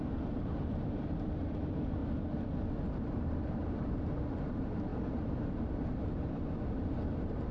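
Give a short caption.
Volvo B9TL double-decker bus heard from inside the saloon on the move, its six-cylinder diesel running steadily under load.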